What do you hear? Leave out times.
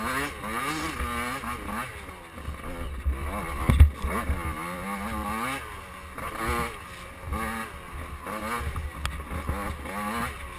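KTM 85cc two-stroke dirt bike engine revving up and down through the gears on a rough trail ride, the pitch rising and dropping again and again.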